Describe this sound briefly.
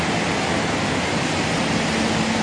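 Heavy tropical rain pouring onto a flooded street and pavement, a steady, unbroken hiss of splashing water.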